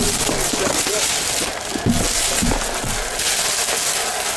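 A cardboard trading-card box is handled by hand. A few light knocks and taps come as it is set down and shifted, the sharpest about two seconds in, followed by cardboard rubbing and sliding.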